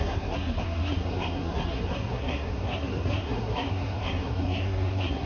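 An animal's short raspy call repeated in a steady rhythm, a little over two calls a second, over a low steady hum.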